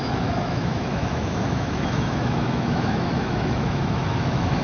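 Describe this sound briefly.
Road traffic on a busy street, with cars and motorbikes running past in a steady wash of engine and tyre noise.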